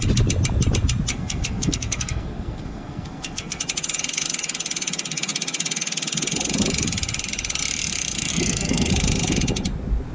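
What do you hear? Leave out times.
Hope Pro 4 rear hub's freehub ratcheting as the rear wheel spins freely: a fast, even buzz of pawl clicks in three spells.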